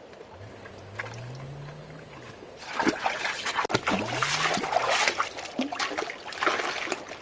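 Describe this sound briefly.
Water splashing in irregular bursts, with trickling in the quieter stretches.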